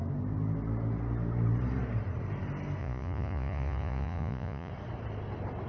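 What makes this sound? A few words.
vehicle engine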